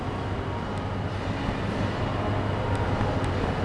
NDSM-Plein, Amsterdam, Nederland - Wasted Sound NDSM Hall
Getting Wasted
‘‘when wasting time you are exposed to time and its existence. When doing the opposite which is doing something ‘useful’ you tend to forget about time and its existence. ........ Here wasting time corresponds with wasting life. Getting wasted is also an escape from the reality of time from this perspective.’’